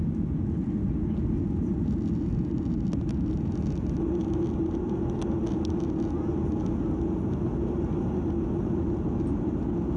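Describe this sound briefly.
Steady cabin noise of a Boeing 737-800 in flight, heard from a window seat over the wing: the drone of its CFM56-7B turbofan engines and rushing air.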